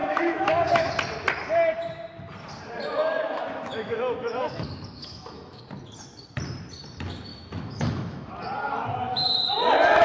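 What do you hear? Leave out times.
Basketball dribbled on a hardwood gym floor, with sharp rubber-sole sneaker squeaks as players cut and stop, echoing in a large gym.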